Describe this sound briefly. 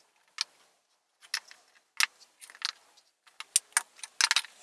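Irregular light clicks and taps of plywood spacer blocks and shelf pieces being set down and shifted inside a plywood cabinet while shelf lines are marked out.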